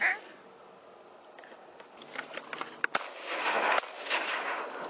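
Shotgun fired at a passing duck: two sharp shots a little under a second apart, about two and a half seconds in.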